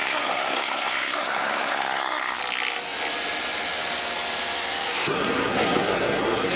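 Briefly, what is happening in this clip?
Bosch Bulldog Xtreme hammer drill running steadily, drilling a 3/16-inch masonry bit into the concrete foundation to take a Tapcon screw.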